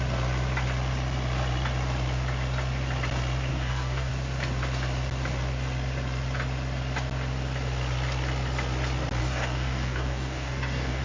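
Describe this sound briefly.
Kubota compact tractor's diesel engine running steadily.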